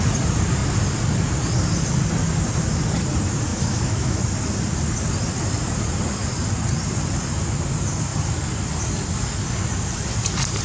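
Steady outdoor background: a low rumble with a thin, high drone of insects over it. A single sharp click sounds near the end.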